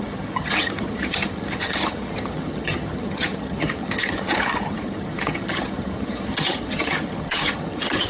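Typing on a computer keyboard: irregular runs of key clicks, busier in the second half.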